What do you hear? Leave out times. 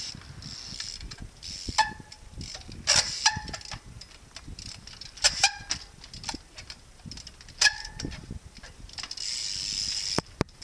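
Trials bicycle being hopped and balanced on walls and rocks: a run of sharp knocks and clicks from the tyres and frame landing, with short squeaks between them.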